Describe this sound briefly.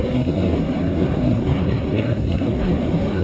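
36-foot Cigarette Gladiator offshore powerboat under way at a steady speed: a constant engine drone with an unchanging pitch, mixed with the rush of wind and water over the hull.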